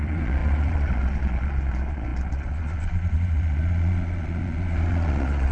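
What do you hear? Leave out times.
Turbo diesel engine of a 2006 John Deere CT332 tracked skid steer loader running hard, its pitch rising and falling over and over as the machine drives and works its bucket.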